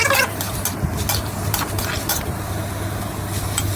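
Flat metal spatula scraping and clinking against a metal kadhai as chicken pieces are stirred and mixed with spices, in irregular short strokes.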